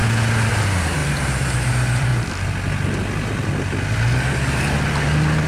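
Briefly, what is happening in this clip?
Chevrolet Silverado dually's Duramax 6.6 L LB7 V8 turbodiesel running under load as the truck pushes snow with a V-plow, with a hiss of snow pushed along by the blade.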